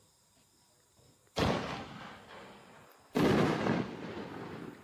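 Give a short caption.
Raccoon Fireworks RWB 5-inch canister shells firing.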